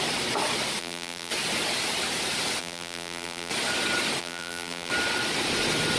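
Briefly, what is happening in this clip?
Concrete mixer truck running during a pour, a steady rushing noise.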